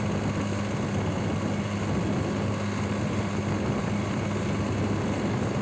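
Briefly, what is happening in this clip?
New Holland 3630 Super Plus tractor's diesel engine running at a steady throttle while driving along a road, heard from the driver's seat. A steady, even drone with no change in pace.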